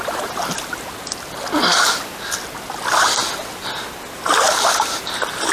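Water splashing in a weedy ditch as a shot duck is hooked with a stick and dragged through the water, in four short bursts of splashing.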